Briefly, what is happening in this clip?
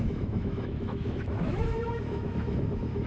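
Bicycle riding over a dirt forest trail: continuous tyre and wind rumble on the camera mic.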